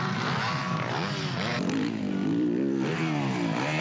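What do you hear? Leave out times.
Yamaha YZ450F four-stroke motocross bike being ridden hard, the engine revving up and falling back over and over as the throttle is opened and closed.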